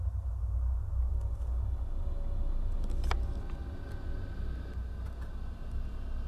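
A steady low rumble, with a single faint click about three seconds in.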